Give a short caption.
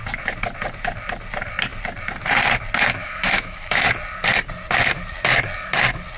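Canon i70 portable inkjet printer running a print job.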